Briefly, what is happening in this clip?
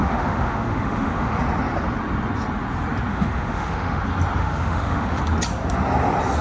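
Kick scooter's small hard wheels rolling over rough concrete, swelling louder each time it passes close by.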